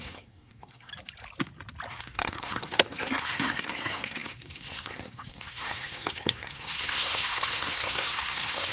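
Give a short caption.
Water poured from a plastic bottle, trickling and splashing into and around a plastic bucket.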